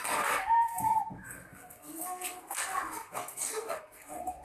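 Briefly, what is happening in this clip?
Children's voices chattering in a small room, broken by a few sharp impact sounds.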